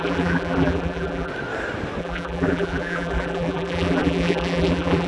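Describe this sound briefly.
Surf breaking and washing up on a sandy beach, a steady rushing noise, with wind buffeting the microphone.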